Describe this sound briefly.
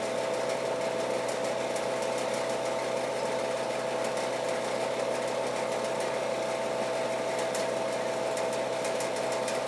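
Electric radiant heater running with a steady mechanical hum and a constant mid-pitched whine that never changes.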